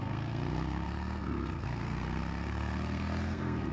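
Harley-Davidson Low Rider S V-twin accelerating through the gears. Its pitch climbs, drops at an upshift about a second in, climbs again and drops at another shift about three seconds in, with steady wind noise underneath.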